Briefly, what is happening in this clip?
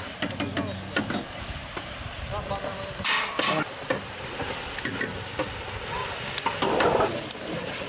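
Onion paste and ground spices sizzling in a large, steaming stainless steel cooking tray. A long metal paddle stirs them, knocking and scraping against the pan several times.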